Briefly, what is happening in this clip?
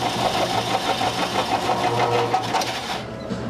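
Electric shave-ice machine running steadily, spinning a block of ice against its blade.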